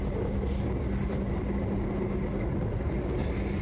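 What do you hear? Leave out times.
Inside a stainless-steel executive passenger coach of a train running at about 115 km/h: a steady, loud rumble of wheels on rail with a constant hum underneath.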